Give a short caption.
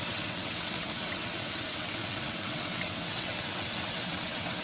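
Steady, unchanging hiss with a low hum, like a fan or motor running continuously.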